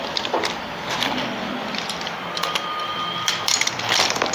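Hot Wheels toy monster trucks being handled on a hard floor: scattered light clicks and taps of the die-cast and plastic toys knocking and being set down, most of them in the second half.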